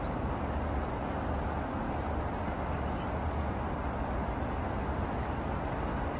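River water running over a shallow riffle: a steady rushing noise with a low rumble underneath.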